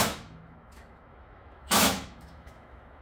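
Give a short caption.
Impact wrench run in about seven short bursts.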